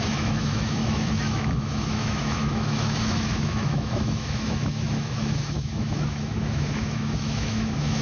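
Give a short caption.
Twin Yamaha 250 hp four-stroke outboard motors running steadily at cruising speed, pushing a speedboat with a full load of passengers.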